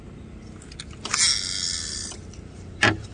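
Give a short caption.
Clicks and knocks from a spincast fishing rod and reel being handled.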